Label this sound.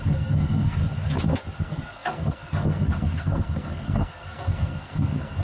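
wind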